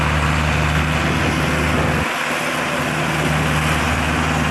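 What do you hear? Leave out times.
Vintage diesel tractor engines labouring through deep mud.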